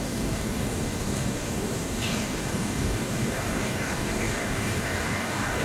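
Steady loud rushing industrial noise, with a short click about two seconds in and a faint high whine in the second half.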